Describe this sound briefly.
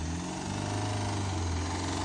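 Engines of off-road 4x4 SUVs, a Maruti Gypsy and Mahindra Boleros, pulling up a rough dirt track, revving up and easing off several times.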